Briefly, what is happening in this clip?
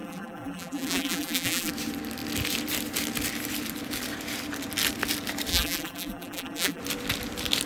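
Hands handling a plastic phone case and its packaging: scattered crinkling, rustling and small clicks and taps, over a faint steady low hum.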